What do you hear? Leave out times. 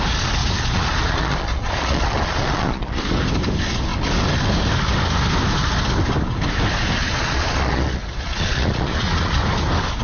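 Wind rushing over an action camera's microphone during a fast ski run, mixed with the hiss of skis sliding over snow. It is a steady, loud rush with a few brief dips.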